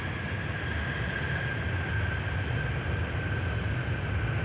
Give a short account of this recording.
The sounds of the dog park next to Minneapolis/Paul International Airport. This is a great spot to watch planes when aircraft are landing on runway 12R. In this recording aircraft can be heard landing and taking off on Runway 12R and 12L and taking off on Runway 17. Some people and dogs can also be heard going by on the path.